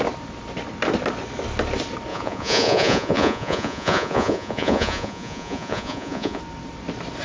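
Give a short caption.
Cardboard action-figure box being handled and opened: scattered rustles, scrapes and sharp clicks of cardboard and plastic packaging.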